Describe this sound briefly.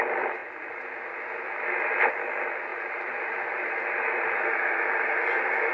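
Receiver audio of an Icom IC-725 HF transceiver being tuned across the band in upper sideband: steady band noise from the speaker.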